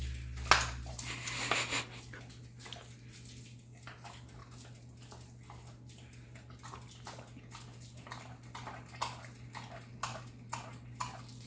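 A wolf licking and mouthing a raw T-bone steak: soft wet smacks and clicks of tongue and teeth on the meat, a few sharper ones between a half and two seconds in, over a steady low hum.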